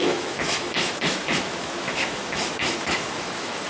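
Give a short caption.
Chalk writing on a blackboard.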